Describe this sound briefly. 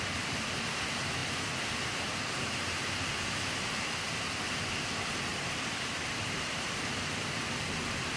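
Heavy rain falling in a steady downpour, a loud, even hiss with no let-up.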